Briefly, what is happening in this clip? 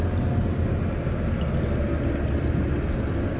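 Top-handle two-stroke chainsaw idling steadily.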